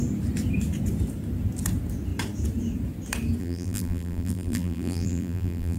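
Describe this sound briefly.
Paper being folded and creased by hand, with small crinkles and clicks, over a low steady background rumble.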